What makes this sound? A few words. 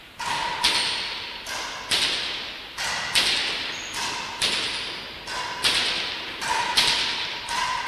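ball impacts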